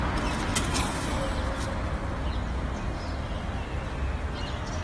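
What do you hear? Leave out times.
Outdoor ambience: a steady low rumble.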